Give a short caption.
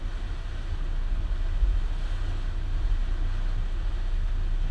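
Steady low drone of a motorboat's engines underway, with a haze of wind and water noise.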